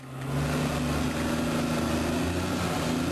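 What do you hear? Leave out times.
Farm tractor groomer's engine running steadily under load while pulling a trail-grooming drag, heard from inside the cab. Its pitch rises and falls a few times.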